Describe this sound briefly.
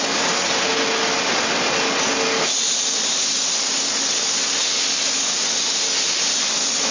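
Steady hum and hiss of machinery running in a machine shop, with a constant mid-pitched tone.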